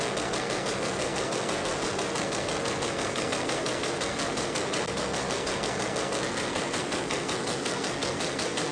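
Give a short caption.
Hitachi Zaxis 490 excavator's hydraulic breaker hammering concrete, over the steady run of the machine's diesel engine.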